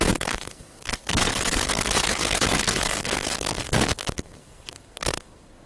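Loud hiss and crackling static from an analog FPV video receiver's audio, in irregular bursts, the longest lasting about three seconds. It is the sign of the analog video link breaking up as the signal weakens.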